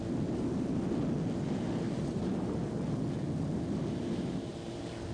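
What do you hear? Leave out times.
Car engines running.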